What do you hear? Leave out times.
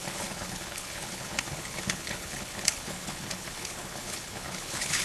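Paper and cardboard burning on a fireplace grate, with faint, irregular crackling.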